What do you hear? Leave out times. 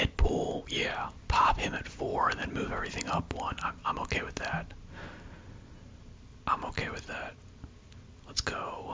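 A man whispering close to the microphone in short phrases, too soft for the words to come through, with a few sharp clicks among them.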